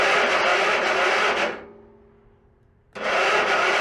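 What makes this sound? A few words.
starter motor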